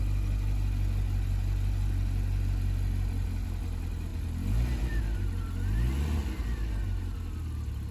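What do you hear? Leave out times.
Fiat X1/9's 1.5-litre four-cylinder engine idling steadily.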